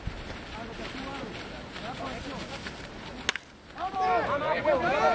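A baseball bat strikes the ball once, a single sharp crack about three seconds in, followed by several voices shouting and cheering.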